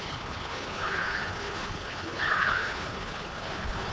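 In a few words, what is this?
crow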